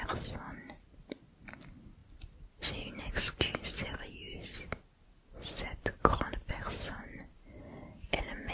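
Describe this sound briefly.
Close, soft whispering in French, phrase by phrase with short pauses between: a whispered reading aloud.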